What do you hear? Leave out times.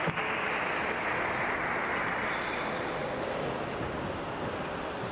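Table tennis ball clicking off bats and the table.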